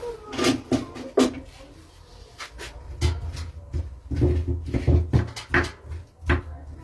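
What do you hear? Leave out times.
Irregular clicks, knocks and scrapes of a knife working through soft white cubes in an earthenware dish, mixed with the handling of food on a table.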